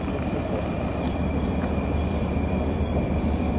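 Steady low rumble of a distant railway locomotive, slowly growing louder, with a thin steady high whine over it.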